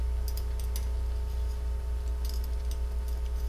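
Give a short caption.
Metal knitting needles clicking lightly a few times as stitches are knit along the row, over a steady low hum.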